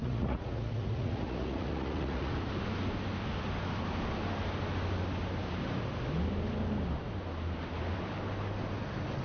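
Bass boat's outboard motor running at speed, with wind buffeting the microphone and water rushing past the hull. The engine note briefly rises and falls about six and a half seconds in.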